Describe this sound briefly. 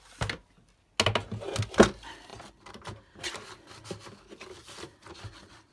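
A sheet of patterned paper being handled and slid into a paper trimmer: paper rustling and scraping, with several sharp knocks and taps.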